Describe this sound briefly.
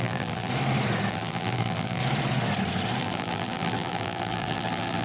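Monster truck engine running loud and revving hard, its pitch rising and falling with the throttle.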